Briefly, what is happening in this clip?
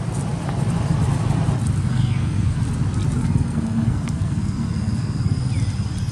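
Outdoor ambience.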